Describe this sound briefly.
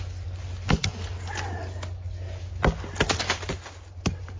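Axe chopping into a felled log.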